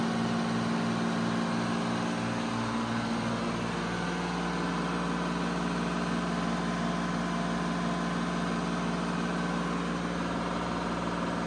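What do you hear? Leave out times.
Detroit Diesel 12V71 two-stroke V12 marine diesel idling steadily, just started after its blowers were refitted.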